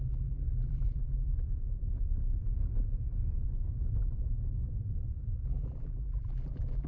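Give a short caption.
A vehicle driving along a forest road, a steady low rumble with a few brief knocks and rattles from bumps in the road.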